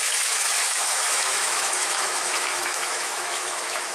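Chicken, onion and aromatics frying in hot oil, sizzling steadily as coconut milk is poured into the pan, easing off slightly toward the end.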